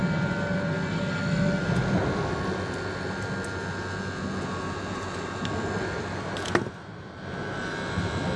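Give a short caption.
Holmatro hydraulic pump unit's motor running steadily with a droning hum, driving a hand-held hydraulic cable cutter.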